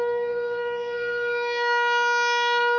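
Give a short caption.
ASC T-128 rotating tornado siren sounding its steady Alert signal: one held tone that does not change pitch, swelling and fading as the turning horn sweeps past.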